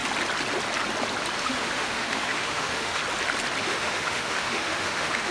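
Shallow rocky stream flowing over boulders and small cascades: a steady hiss of running water.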